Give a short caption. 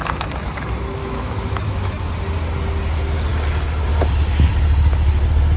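Cadillac Escalade SUV pulling up and running close by.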